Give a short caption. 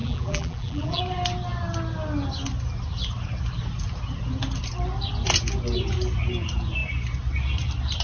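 Small songbirds at a feeder chirping and chipping, many short high chirps scattered throughout.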